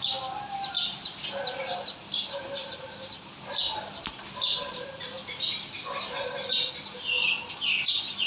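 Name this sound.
bird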